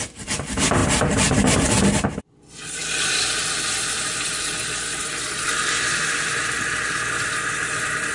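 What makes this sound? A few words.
frying meat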